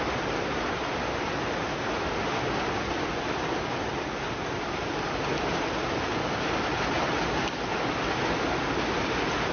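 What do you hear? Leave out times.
A steady rushing hiss with no distinct events.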